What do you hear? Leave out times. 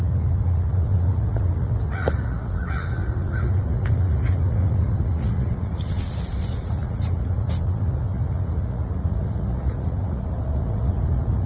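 Crows cawing a few times over a steady, high chirring chorus of field insects.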